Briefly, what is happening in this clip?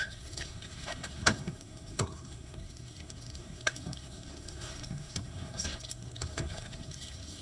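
Sweet potato stems sizzling as they are stir-fried in a wok, with frequent irregular clicks and scrapes of a metal slotted spatula and a silicone ladle against the pan.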